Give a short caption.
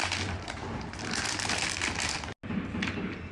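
Foil-lined chip bag crinkling and crackling as it is handled, in several bursts.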